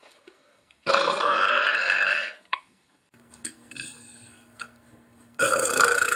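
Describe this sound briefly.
Deliberate loud human belches.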